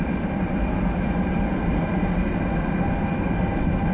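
Trenitalia E464 electric locomotive approaching slowly at low speed, a steady drone with a few thin high steady tones in it.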